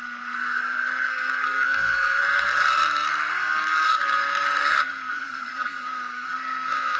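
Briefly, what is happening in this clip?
Radical SR8's V8 engine heard from the cockpit at high revs under full throttle. Its pitch climbs and steps down abruptly at several gear changes.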